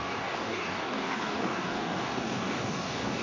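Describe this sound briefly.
Airbus A380's four jet engines at take-off thrust as it climbs out and passes overhead: a loud, steady roar with a high whine that slowly falls in pitch.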